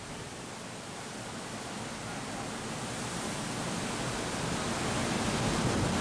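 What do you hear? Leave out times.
Storm wind and rough, churning sea off a cruise ship's stern making a steady rushing hiss that grows gradually louder.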